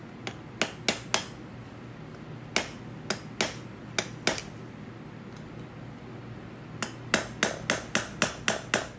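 Hammer tapping the end of a screwdriver wedged behind the old outer seal in an LMTV front axle spindle, to drive it loose: sharp taps in a few scattered groups, then a quick steady run of about four taps a second from about seven seconds in.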